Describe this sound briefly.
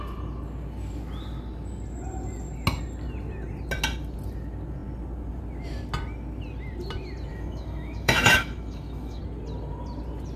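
Metal tongs and serving utensils clinking against a ceramic plate a few times as food is laid on it.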